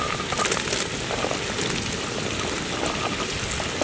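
Hot oil sizzling steadily in a large wok as chopped shallots are tipped in from a steel bowl, with a few small crackles.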